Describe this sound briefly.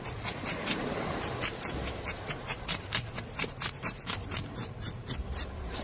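A knife scraping the scales off a freshly caught grouper.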